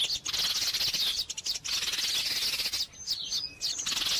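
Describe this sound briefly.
Eurasian tree sparrows chirping: dense, continuous high chirps that overlap, with a few brief pauses.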